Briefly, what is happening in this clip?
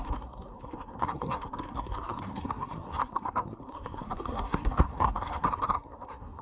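YT Capra enduro mountain bike rolling fast down a dirt singletrack: tyres rumbling over the trail, with frequent sharp clicks and knocks as the bike rattles over bumps and roots.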